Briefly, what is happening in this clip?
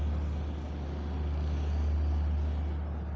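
Steady low hum, with a faint background hiss.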